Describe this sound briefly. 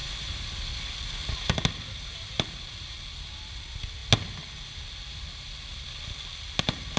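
Fireworks display.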